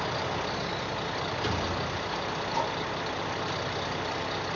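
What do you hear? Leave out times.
Scania R480 timber truck's diesel engine running steadily to drive the hydraulic timber crane as the boom unfolds and swings, with a few short knocks along the way.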